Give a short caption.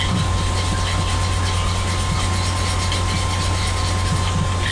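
Craft-knife blade scraping along a pencil's graphite lead.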